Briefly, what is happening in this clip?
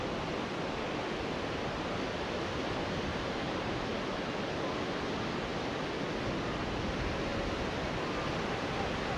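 Waves breaking in a rough, wind-whipped sea and wind blowing: a steady, loud rushing noise with no breaks, with a rumble that comes and goes at the low end.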